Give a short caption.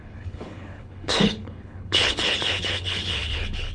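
Rustling and bumping from plush toys being handled on a towel.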